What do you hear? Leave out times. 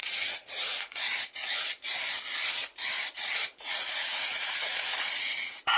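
Aerosol spray-paint can hissing.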